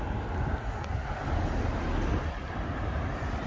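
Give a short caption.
Street traffic noise: a steady, heavy low rumble of road vehicles.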